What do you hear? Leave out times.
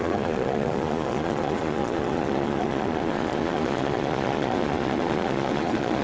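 Caterpillar D8K crawler dozer's six-cylinder turbocharged diesel engine idling steadily.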